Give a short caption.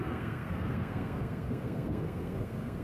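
Wind buffeting the camcorder microphone over a low outdoor rumble.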